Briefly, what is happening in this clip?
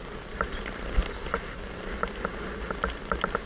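Mountain bike rolling along a dirt woodland trail, rattling with irregular sharp clicks as it goes over bumps, over a low rumble from the tyres and wind.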